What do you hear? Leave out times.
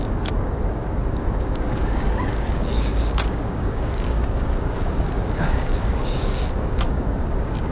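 Wind buffeting the camera microphone: a steady low rumble that swells and eases unevenly, with a few sharp clicks here and there.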